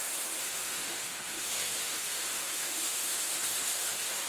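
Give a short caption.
Water from a garden hose spray nozzle hitting a grooved rubber boat swim platform: a steady hiss of spray with splatter as degreaser is rinsed out of the grooves.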